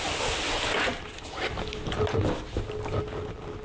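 Cardboard retail box being slid out of its cardboard shipping carton: a scraping, rubbing hiss of cardboard on cardboard, then a few knocks, the loudest a dull thump a little under two and a half seconds in as the box is set down.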